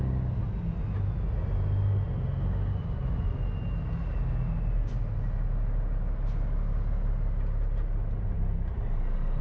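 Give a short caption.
Caterpillar C15 diesel of a 2006 Peterbilt 379 running at low revs, heard from inside the cab, its note rising and falling with the throttle as the truck creeps through a tight turn.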